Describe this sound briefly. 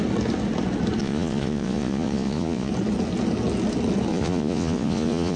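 Rain falling on a car's windshield and roof, heard from inside the car: a steady, dull rush with a few sharper drop ticks.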